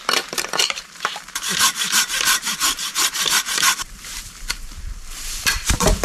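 Knife blade scraping wet moss and bark off a log in quick, repeated rasping strokes on the wood, then one loud wooden thump about five and a half seconds in.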